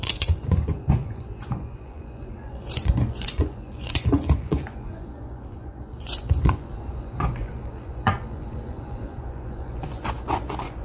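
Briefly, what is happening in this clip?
Kitchen knife cutting raw vegetables into pieces: short crisp cuts in irregular clusters, with pauses between them.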